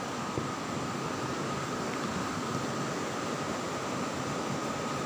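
Steady rushing noise with a faint constant high whine running under it, with no distinct events.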